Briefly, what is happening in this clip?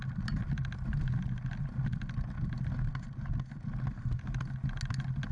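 Mountain bike riding over a leaf-covered dirt trail: a steady low rumble of wind and rolling noise on the bike-mounted action camera's microphone, with frequent small clicks and rattles from bumps in the trail.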